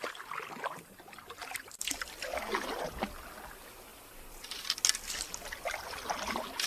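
Canoe paddle strokes: the blade dipping and pulling through the water, with splashing and water dripping off the paddle.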